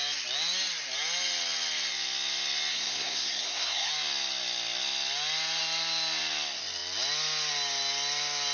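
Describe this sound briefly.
Two-stroke Husqvarna chainsaw cutting through a large log.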